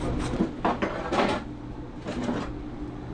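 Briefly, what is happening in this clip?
Bakery work noise: a steady machine hum under a few short clattering knocks.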